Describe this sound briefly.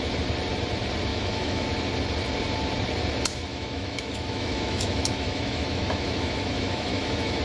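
Steady drone of an electric fan or blower running, with a constant hum tone, unchanging throughout.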